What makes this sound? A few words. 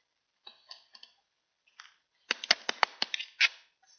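clicks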